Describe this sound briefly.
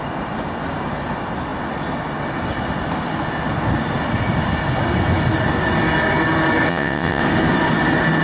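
Class 390 Pendolino electric train running slowly into a station, its carriages rolling past on the rails.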